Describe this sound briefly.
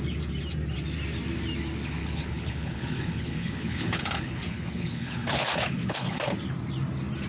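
Metal hand tools, a spanner and a screwdriver, clicking and scraping against a motorcycle engine's exposed timing-chain side.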